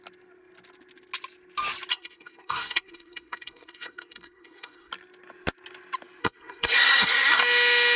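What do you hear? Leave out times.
Pallet-wood boards being handled and knocked into place, a run of scattered sharp clicks and knocks.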